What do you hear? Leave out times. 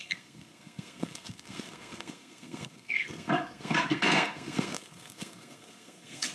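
Metallic clinking and rattling of a stainless steel food bowl against a wire birdcage.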